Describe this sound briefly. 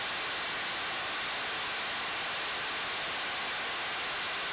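Small model turbine jet engine running at full throttle on Jet A kerosene.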